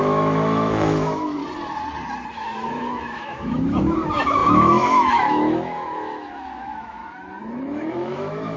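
Car engine revving up and down repeatedly while its rear tyres squeal on asphalt as the car spins donuts. The squeal and revs are loudest about three and a half to five and a half seconds in.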